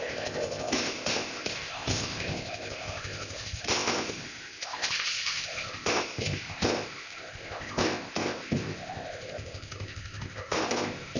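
Aerial fireworks bursting overhead: about a dozen loud bangs at uneven intervals, some in quick pairs.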